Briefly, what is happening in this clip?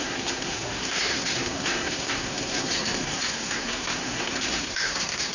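A'a lava flow advancing.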